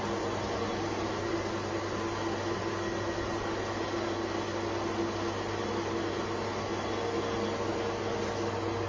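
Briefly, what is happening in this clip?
Manual lathe running under power with its tool cutting a spinning workpiece.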